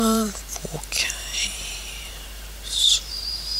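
A man's quiet voice thinking aloud: a short hummed "mm" near the start, then faint whispered muttering and breaths.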